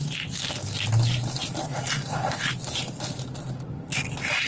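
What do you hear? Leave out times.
Dried, starch-coated soap shavings and curls being crushed and crumbled between the hands: a run of irregular dry crunches and crackles.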